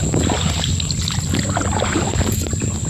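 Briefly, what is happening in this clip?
Handling noise on a phone's microphone: scattered small knocks and rustles over a low steady rumble, with a faint steady high whine throughout.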